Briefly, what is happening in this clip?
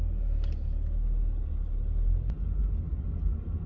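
Steady low rumble of a car on the road, heard from inside the moving car's cabin, with a couple of faint clicks.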